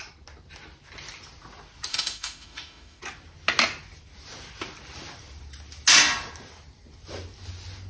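A test meter and its leads are handled, giving scattered small plastic clicks and knocks, the sharpest about five and a half seconds in. Near the end a multimeter gives its continuity beep, a steady high tone.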